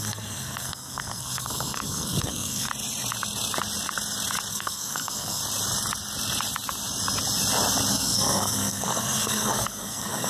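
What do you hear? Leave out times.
Lego Technic RC snowmobile driving over snow: its two Lego buggy motors hum, the note shifting up and down as it drives, over a dense run of sharp clicks from the tracked drive.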